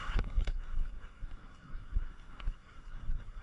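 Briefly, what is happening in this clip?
Riding noise from a GoPro on a moving bicycle: a steady rumble of wind on the microphone.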